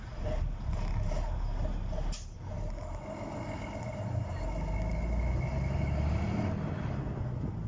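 Vintage bus engine, heard from aboard, revving up as the bus pulls away and gathers speed, with one sharp knock about two seconds in.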